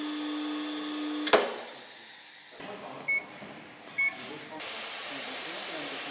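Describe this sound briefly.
Electric motors of heavy-duty mobile column lifts running with a steady hum as the lifts raise a coach, changing character at several cuts.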